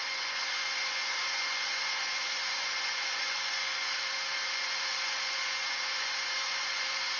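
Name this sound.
drill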